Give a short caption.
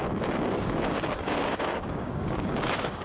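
Wind rushing over the microphone of a camera on a mountain bike, mixed with the tyres and bike rattling over a stony singletrack.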